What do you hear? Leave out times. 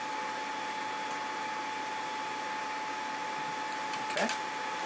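Steady room noise: an even hiss with a faint constant hum-like tone and no distinct events.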